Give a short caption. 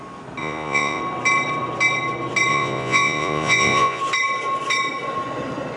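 Train on the BNSF mainline.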